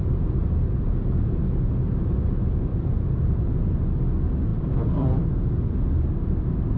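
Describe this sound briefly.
Renault Clio IV's 1.2 TCe turbocharged four-cylinder petrol engine cruising at highway speed, with steady road and wind noise.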